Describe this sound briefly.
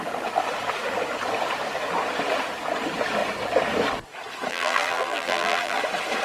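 Water splashing and churning as people wade and thrash through a shallow stream, over the stream's running water.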